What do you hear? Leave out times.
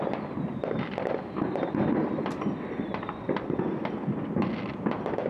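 Many fireworks going off at once: dense, continuous crackling and banging of bursts.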